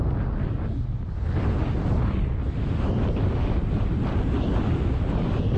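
Wind buffeting the microphone of a helmet camera on a fast ski descent, with the continuous hiss and scrape of skis running through chopped-up snow.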